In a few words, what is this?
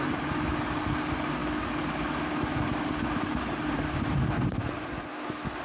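background noise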